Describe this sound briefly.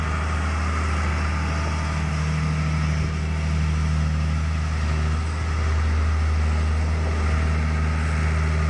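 New Holland 8970 tractor's Ford 7.5-litre six-cylinder turbo diesel running at a steady, even speed while the tractor is driven slowly around. A deep engine note holds throughout, swelling only slightly as the tractor turns.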